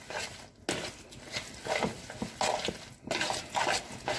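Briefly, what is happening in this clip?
Raw chicken pieces being mixed by hand with a dry-spice and garlic marinade in a plastic bowl: irregular wet squishing and shuffling of the meat, with a few sharp knocks against the bowl.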